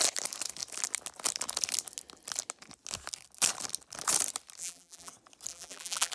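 Foil-wrapped trading card pack being crinkled and torn open by hand: an irregular run of crackles and rips of the wrapper.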